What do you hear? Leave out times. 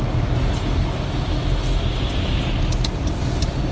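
Steady low road rumble inside a moving car, with tyres hissing on wet, slushy pavement.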